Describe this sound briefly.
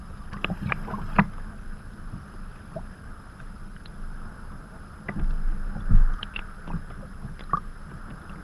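Sea kayak being paddled: paddle blades dipping and splashing and water slapping against the hull in irregular short splashes over a steady wash.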